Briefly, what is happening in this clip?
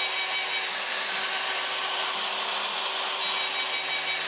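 CNC router spindle running steadily with a half-inch straight-fluted plunge bit taking a radial finishing pass in plywood. Under a constant whine.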